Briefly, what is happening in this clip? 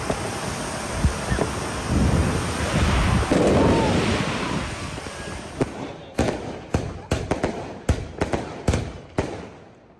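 Fireworks.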